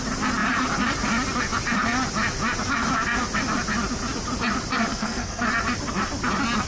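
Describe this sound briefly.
A large flock of aigamo ducks quacking continuously, many short calls overlapping into a steady chatter.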